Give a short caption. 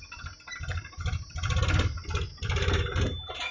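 JCB 3DX backhoe loader's diesel engine working under load as the bucket digs, a pulsing low rumble with scattered clicks and knocks.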